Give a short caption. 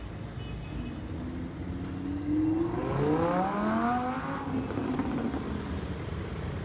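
Lamborghini Huracán's V10 engine accelerating hard.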